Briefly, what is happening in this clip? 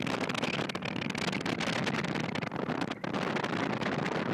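Motorcycle engine running at low speed under loud wind rushing over the microphone.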